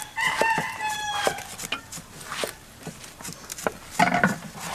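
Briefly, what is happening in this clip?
Roosters crowing several times, over short sharp taps of a knife slicing eggplant on a wooden chopping board.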